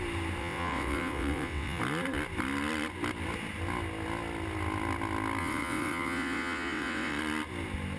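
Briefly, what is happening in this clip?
Suzuki LTR450 sport quad's single-cylinder four-stroke engine ridden hard on a motocross track, its pitch climbing and falling over and over with each burst of throttle and lift-off.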